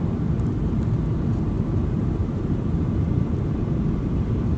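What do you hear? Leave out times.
Inside the cabin of a Boeing 737-800 climbing out after takeoff: a steady low rumble from its CFM56 turbofan engines and the rushing air, easing off slightly over the span.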